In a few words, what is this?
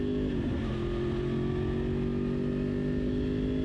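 motorcycle engine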